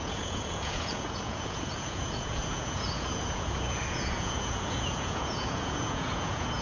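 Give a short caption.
Outdoor park ambience.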